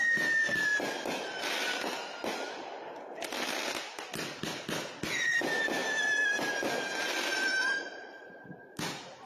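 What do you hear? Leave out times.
Consumer-grade aerial repeater fireworks firing a rapid string of shots and bursting pops.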